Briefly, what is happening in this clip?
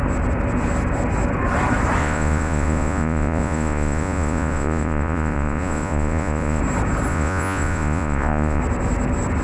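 A Star Ferry under way: the ferry's engine drones steadily, with a continuous rush of wind and water.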